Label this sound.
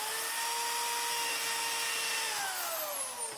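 electric drill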